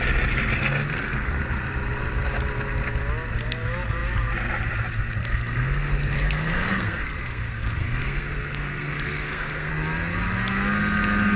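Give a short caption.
Ski-Doo snowmobile engine running while riding, its pitch rising and falling with the throttle.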